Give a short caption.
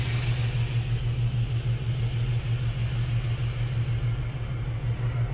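Belanger Saber SL1 touchless car wash working over a car, heard from inside the car: a steady low hum throughout.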